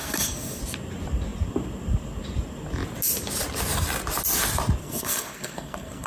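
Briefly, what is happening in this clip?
Cardboard product boxes being handled and swapped by hand over a wooden table: scattered light taps, clicks and brief scrapes of card.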